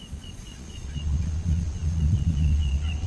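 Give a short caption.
Wild turkey gobblers gobbling.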